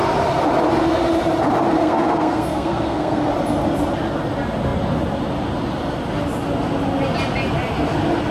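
Steady hum inside a Kawasaki–CRRC Sifang CT251 metro car, with voices early on. Near the end a higher whine of the traction motors comes in as the train begins to move.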